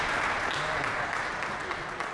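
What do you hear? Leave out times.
Concert audience applauding, the applause fading away steadily so that single claps stand out as it thins.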